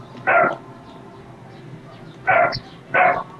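A dog barking faintly: three short barks, one about half a second in and two near the end, under a second apart.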